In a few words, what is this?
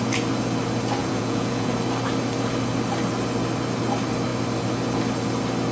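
camera handling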